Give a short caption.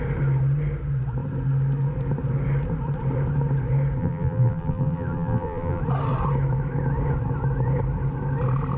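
A boat's outboard engine running steadily, heard as a low hum through the water by an underwater camera as it is raised.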